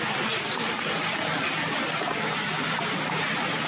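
Outdoor background ambience: a steady hiss with a few faint short ticks scattered through it.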